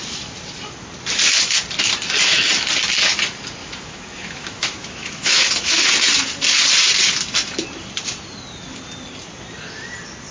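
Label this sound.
bird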